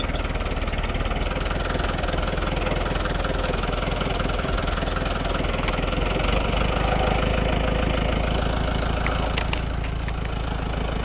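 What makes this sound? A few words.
tractor engine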